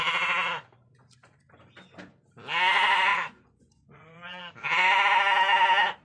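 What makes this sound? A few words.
sheep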